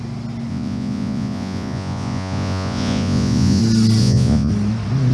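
Truck driving past on a road: its engine drone grows louder to a peak about four seconds in, and its pitch drops as it goes by near the end.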